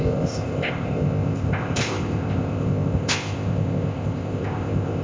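Steady low drone of a ship's machinery, with a few brief swishes over it.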